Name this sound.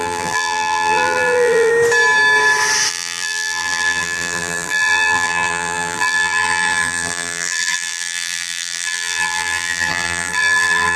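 locomotive bell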